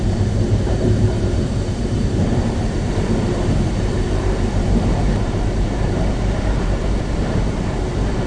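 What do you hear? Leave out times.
Pesa 218Mc diesel train running, heard from inside the passenger cabin: a steady low drone of engine and wheels on the rails, with no sharp clacks standing out.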